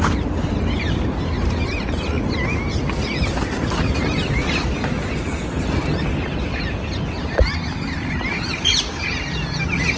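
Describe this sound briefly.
Outdoor park ambience: birds chirping and twittering on and off over a low steady background rumble.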